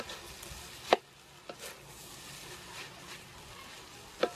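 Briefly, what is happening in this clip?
A wooden spatula stirring and tossing fried rice in a metal wok over a steady frying sizzle.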